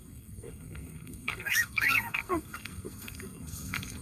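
Young puppy giving two short, high-pitched whimpers close together about halfway through, each bending up and down in pitch.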